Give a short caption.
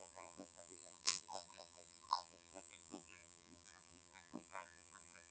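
Close-up eating of boiled corn on the cob: soft irregular chewing crunches and small clicks of kernels.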